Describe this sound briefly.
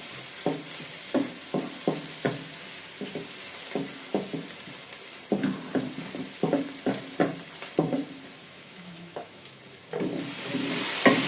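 A wooden spatula scrapes and knocks around a nonstick wok as minced aromatics sauté quietly in oil.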